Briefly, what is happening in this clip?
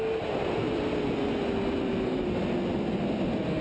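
Racing motorcycle engine heard from the rider's helmet, revving up and down through the gears as it laps the track.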